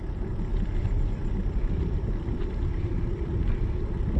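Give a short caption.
Bicycle riding on a paved path, heard from a GoPro mounted on the bike: steady tyre rumble and wind on the microphone, with scattered rattling clicks.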